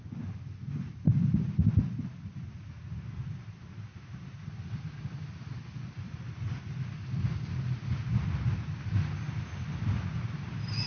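Low, steady rumble of a large church's room sound during a quiet moment of the Mass, with a sharp knock about a second in, followed by a few softer knocks. Near the end a brief high ringing tone sounds.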